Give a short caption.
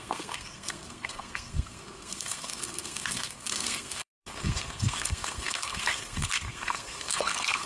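Hands digging and sloshing in wet mud and shallow muddy water.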